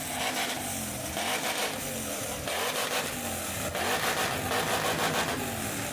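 Car engine revved hard again and again through a loud exhaust, its pitch rising and falling with each blip of the throttle.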